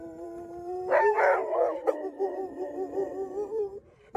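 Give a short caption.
Rottweiler howling: a string of long, wavering howls with short breaks between them, at times with two voices overlapping. The later howls wobble quickly in pitch.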